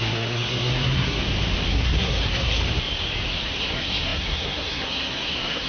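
Outdoor woodland ambience picked up by the camera microphone: a steady, even hiss, with a low rumble through the first three seconds and a few faint ticks.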